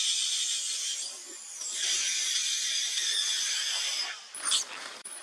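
Young long-tailed macaque screaming in distress: a harsh, high scream held for about four seconds, then two short screeches that drop steeply in pitch near the end.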